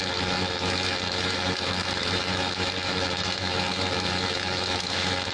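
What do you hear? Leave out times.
Welding arc of an automatic hydraulic-cylinder welding machine, burning continuously on the turning workpiece under a fixed torch: a steady hiss over a steady machine hum.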